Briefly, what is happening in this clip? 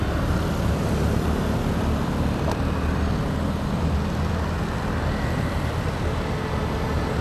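Steady city road traffic: cars and motorcycles running close by, heard from a moving bicycle, with the low rumble of air moving past the microphone.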